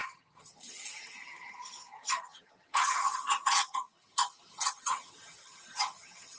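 Pliers wrapping and twisting steel tie wire around rebar crossings: a string of sharp metallic clicks, snaps and scrapes, with a longer rasping twist about two and a half seconds in.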